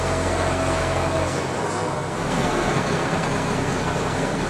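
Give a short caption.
2004 Mack Granite roll-off truck's 335 hp Mack diesel engine idling steadily.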